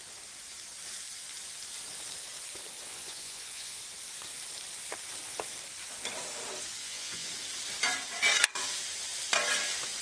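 Zucchini and yellow squash noodles sizzling in butter and olive oil on a hot Blackstone flat-top griddle, a steady high hiss with a few light clicks. In the last few seconds a metal spatula scrapes and stirs the noodles on the steel griddle, louder and rougher over the sizzle.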